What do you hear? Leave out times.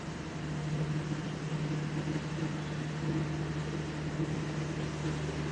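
Passenger train coaches rolling slowly past along the platform track.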